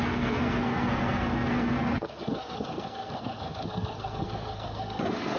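Construction machinery engines running on a building site, in three cut-together clips: a steady engine drone with a constant hum, a sudden drop to a quieter running sound about two seconds in, and louder engine noise near the end.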